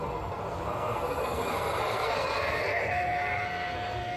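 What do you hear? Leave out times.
A LEGO model freight train rolling past close by on plastic track.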